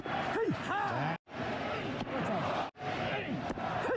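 A baseball pitcher's short, effortful grunts as he throws, in three brief broadcast clips spliced together with abrupt cuts between them, over ballpark crowd noise.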